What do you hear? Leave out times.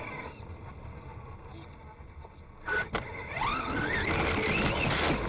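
Brushless motor of a Traxxas Rustler RC truck (Castle Creations 7700kv) whining as the truck accelerates.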